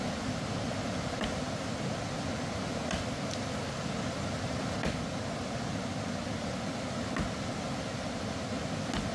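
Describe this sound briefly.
Slow, regular chopping.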